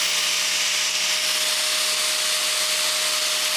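Angle grinder fitted with a flap disc, running steadily at full speed: a steady whine over a hiss. It is being used to grind the barbs off the cut ends of quarter-inch all-thread rod.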